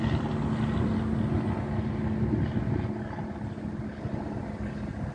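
Single-engine light propeller aircraft passing overhead, a steady engine and propeller drone that eases off a little after about three seconds.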